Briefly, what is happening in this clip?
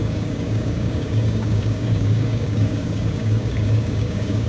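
Lamb steaks sizzling in a roasting tray on a gas hob, a steady noise over a constant low hum.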